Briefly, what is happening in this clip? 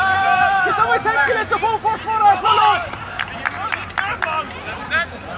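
Nearby people's voices talking and calling out throughout.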